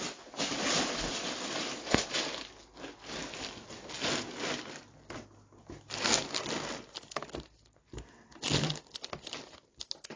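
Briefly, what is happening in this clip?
Packed kite and its fabric bag rustling and crinkling as they are handled and set down on a cardboard box, with a few light knocks.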